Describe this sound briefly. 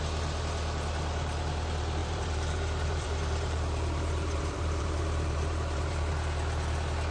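Kubota DC-105X combine harvester's diesel engine running steadily, a deep, even hum that holds the same pitch throughout.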